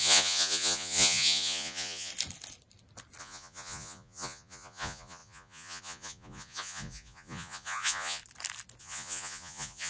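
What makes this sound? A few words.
shrink wrap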